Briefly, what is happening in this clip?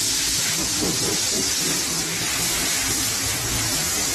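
Self-service car-wash pressure-washer lance spraying water onto a car: a steady hiss, with a low hum underneath.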